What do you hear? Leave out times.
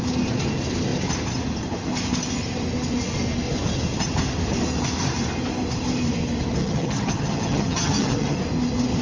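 Diesel locomotive horn sounding at close range.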